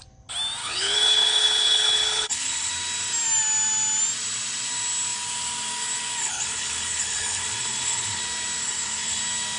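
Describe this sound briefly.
Cordless drill driving a paddle mixer through a 5-gallon bucket of Fluid Film undercoating.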